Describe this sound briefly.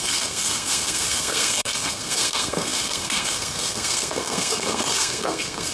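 Irregular rustling with scattered sharp clicks and knocks.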